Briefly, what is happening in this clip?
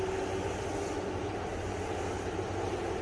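Electric commuter train moving off alongside the platform: a steady rumble of wheels on rail with a traction-motor whine that rises slowly in pitch as it gathers speed, heard through the open door of a stopped train.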